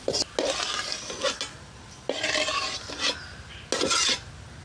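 Perforated steel ladle scraping the bottom of a wide metal frying pan and clinking against a steel plate as crisp fried ginger is scooped out, with several sharp knocks.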